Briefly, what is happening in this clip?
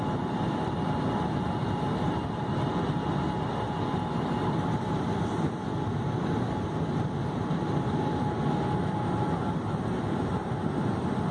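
Steady cabin noise of a Boeing 787-8 in flight: engine and airflow rush heard from a seat over the wing.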